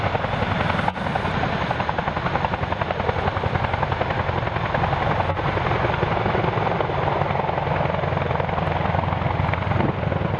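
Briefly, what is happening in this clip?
Two Boeing MH-47G Chinook tandem-rotor helicopters hovering low and setting down, a loud, steady rapid rotor beat over the noise of their turbine engines.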